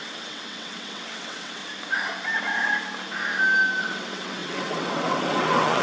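A rooster crows once, about two seconds in, over a steady background hiss. Toward the end, a motor vehicle swells in as it passes, its low engine note falling.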